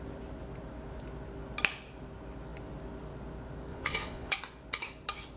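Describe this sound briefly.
Spoon clinking against dishes as guacamole is spooned onto layered cups.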